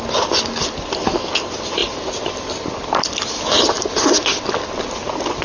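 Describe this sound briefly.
Biting into and chewing braised pork knuckle, skin and meat.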